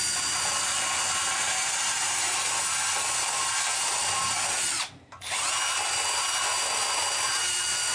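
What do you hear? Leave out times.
Cordless drill spinning a mounted grinding stone against a cast valve cover, grinding away metal to trim it for clearance.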